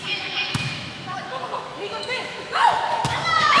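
Volleyball rally in a large hall: thuds of the ball being passed and hit, with players' voices calling out, getting louder in the second half.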